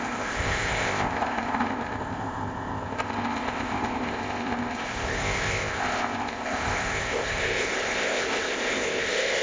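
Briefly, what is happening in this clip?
Electric sewing machine running at speed for free-motion embroidery, the needle stitching through fabric in a hoop.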